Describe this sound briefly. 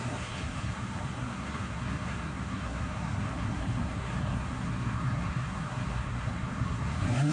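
2014 Lexus LS 460 F Sport's 4.6-litre V8 starting up and settling into a steady idle, heard from outside the car.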